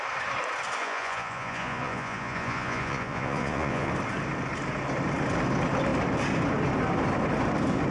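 Steady engine rumble of a heavy vehicle, growing louder about halfway through.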